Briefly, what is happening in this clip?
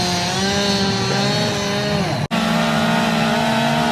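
Gas chainsaws running as carvers cut into wood, more than one saw at once, their engine pitch rising and falling under load.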